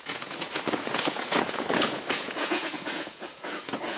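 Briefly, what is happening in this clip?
Steady high-pitched insect drone, broken by three spells of sharp crackling and snapping.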